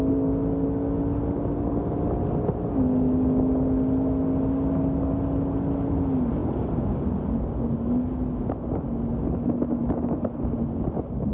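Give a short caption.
Ford Mustang Mach 1's 5.0-litre V8, heard from inside the cabin while driven on track.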